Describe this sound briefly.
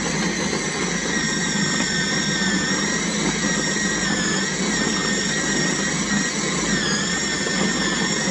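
KitchenAid 13-cup food processor running continuously to mix pie crust dough.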